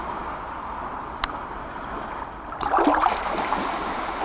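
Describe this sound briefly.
Small waves washing onto a sandy beach.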